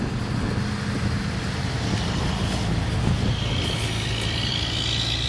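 Large mobile crane's engine running steadily under load as it hoists a rooftop air-conditioning unit, a low hum with a higher hiss joining about four seconds in.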